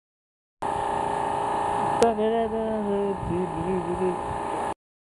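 A steady machine hum made of several constant tones starts and cuts off abruptly. About halfway through there is a sharp click, then a man's voice speaks briefly over the hum.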